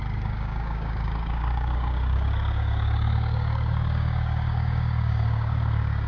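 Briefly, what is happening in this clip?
Land Rover 110 County's V8 engine working at low revs as the 4x4 crawls over rock, its pitch rising and falling with the throttle.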